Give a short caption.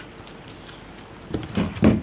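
Craft handling sounds from working jute by hand.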